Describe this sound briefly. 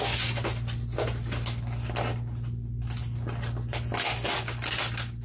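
Scattered clicks, knocks and light rustling from objects being handled, typical of getting toys out of their packaging, over a steady low electrical hum.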